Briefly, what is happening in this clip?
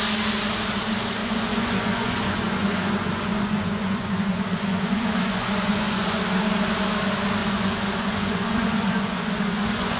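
Race cars running past on the circuit.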